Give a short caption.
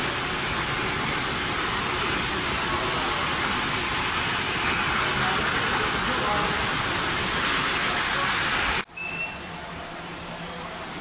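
Steady background noise of a large airport terminal hall: an even hiss with faint distant voices.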